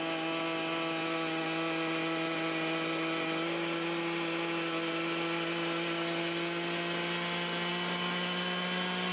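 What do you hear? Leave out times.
Small two-stroke gasoline engine of a T-Rex 700 gas RC helicopter running as the rotor spools up on the ground.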